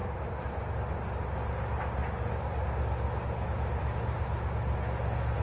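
Approaching BNSF diesel freight locomotives, a low steady rumble that grows slowly louder as the train nears.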